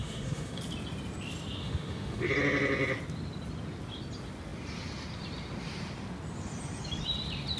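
A Zwartbles sheep bleats once, briefly, about two and a half seconds in, over a quiet background.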